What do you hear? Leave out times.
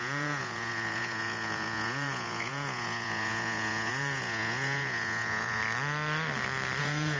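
Small two-stroke nitro glow engine of a Kyosho QRC Wild Dodge Ram RC crawler running and revving up and down over and over as the truck is driven.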